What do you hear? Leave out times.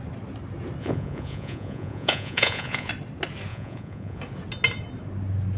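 Scattered light metallic clinks and clicks.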